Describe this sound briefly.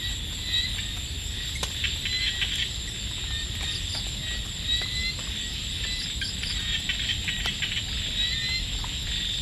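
Evening chorus of insects and small frogs in a rice field.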